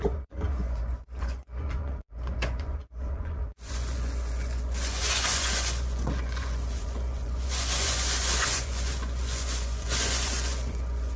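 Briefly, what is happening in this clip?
A plastic bag rustling as frying-flour mix is poured over shishito peppers inside it.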